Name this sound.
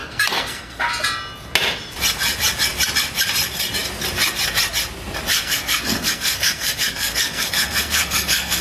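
hammer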